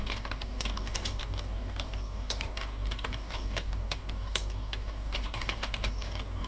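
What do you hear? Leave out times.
Typing on a computer keyboard: irregular runs of keystroke clicks.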